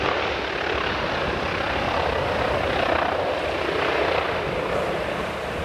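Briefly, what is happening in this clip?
A Lockheed Super Constellation's four Wright R-3350 radial piston engines running with a steady propeller drone as the airliner touches down and rolls along the runway.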